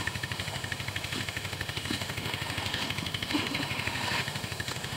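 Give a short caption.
An engine running steadily with a rapid, even pulse, faint.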